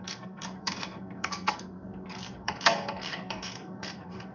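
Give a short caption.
Ratchet wrench clicking as the mounting bolt of a new motorcycle muffler is snugged up.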